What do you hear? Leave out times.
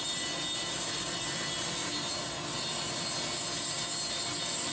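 Small high-speed die grinder running steadily while grinding the ports of a chainsaw cylinder: a constant whine over a hiss.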